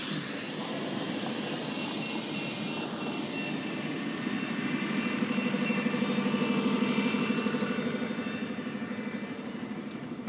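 Transit shuttle bus idling at a stop, its engine a steady hum that grows louder near the middle and eases off toward the end. A hiss of air at the start fades over a couple of seconds, typical of the bus's air brakes.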